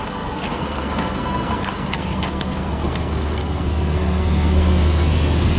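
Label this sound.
engine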